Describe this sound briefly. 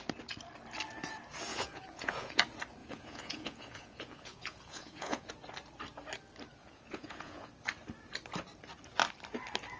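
Close-up eating sounds: crispy pata (deep-fried pork knuckle) being bitten and chewed, with irregular sharp crunches and mouth clicks.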